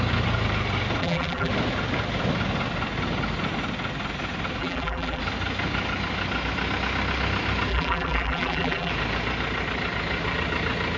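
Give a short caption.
Diesel dump truck engines running as the trucks manoeuvre.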